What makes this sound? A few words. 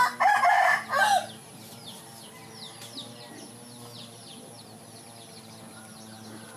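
rooster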